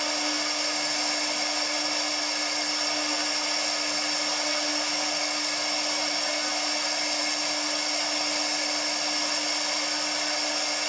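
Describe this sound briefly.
CNC router spindle running steadily while its small bit carves relief into MDF board: an even whine with a high tone over a cutting hiss, unchanging throughout.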